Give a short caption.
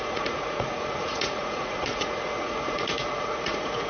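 Scattered light clicks and taps, about a dozen at irregular intervals, from hands handling the camera and its stand while zooming and focusing, over a steady background hum.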